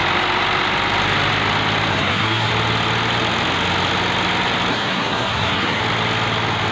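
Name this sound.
tractor engine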